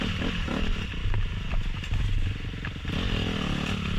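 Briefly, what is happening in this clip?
Dirt bike engine revving up and easing off again and again under hard riding.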